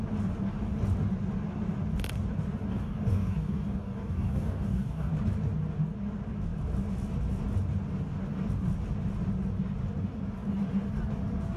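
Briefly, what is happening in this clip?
Running noise inside a Fukui Railway F1000-series low-floor tram at speed: a steady low rumble of wheels and running gear.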